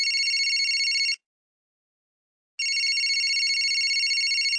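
Telephone ringing: two rapid, trilling rings, each about two seconds long, with a pause of about a second and a half between them.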